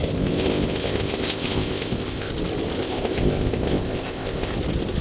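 Wind buffeting the microphone of a camera held outside a moving SUV, a dense low rumble that covers most other sound. Underneath it is the Toyota 4Runner rolling slowly over loose creek-bed gravel.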